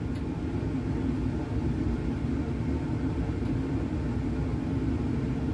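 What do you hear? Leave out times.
Steady low rumble of a laboratory fume hood's ventilation running.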